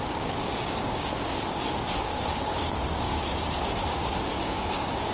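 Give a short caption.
Cloth rubbing over an oiled wooden tabletop in repeated back-and-forth wiping strokes, working the oil finish in and wiping off the excess.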